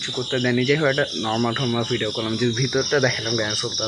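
Crickets chirping in a steady, high-pitched trill under a young man's talking.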